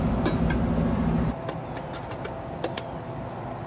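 Light metallic clicks and rattles from the toggle latch and cover of a stainless-steel landscape-lighting transformer box being handled, over steady background noise.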